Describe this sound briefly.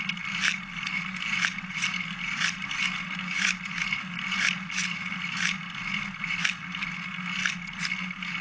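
Single-speed Specialized bicycle being ridden on a trail, heard through a GoPro mounted on the frame's top tube.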